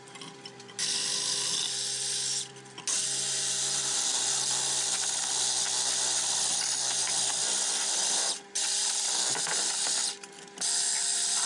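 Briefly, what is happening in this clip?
Liquid egg white poured in spurts into a plastic jug, splashing and gurgling.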